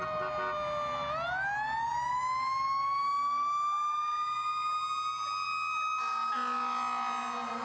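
Fire engine siren wailing: its pitch climbs steeply about one and a half seconds in, holds high, then slowly winds down. A lower, steady horn tone joins about six and a half seconds in.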